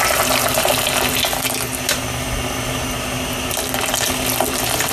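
Freshly added boiling water bubbling and crackling over sautéed vegetables in a stainless steel pot, with scattered small pops, easing slightly after about two seconds. A steady low hum runs underneath.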